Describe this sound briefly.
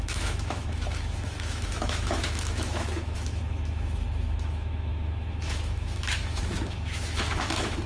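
Clear plastic packaging bags crinkling and rustling as they are handled, in irregular short bouts with a few sharp taps.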